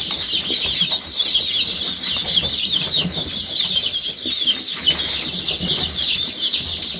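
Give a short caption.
A brood of young chicks, several weeks old, peeping and cheeping continuously, many high, short chirps overlapping at once.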